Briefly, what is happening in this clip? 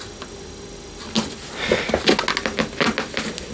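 Quick taps, clicks and scratches on the back of a gaming chair as a cat bats its paws through the chair's mesh slot at a poking finger.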